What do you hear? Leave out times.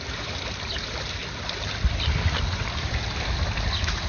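Steady running and trickling water in a shallow fountain basin where a dog is wading.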